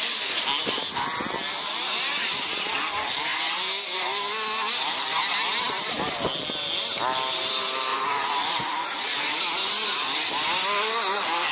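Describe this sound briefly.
Several large-scale petrol RC off-road buggies with small two-stroke engines buzzing, their overlapping engine notes rising and falling as they rev up and back off around the track.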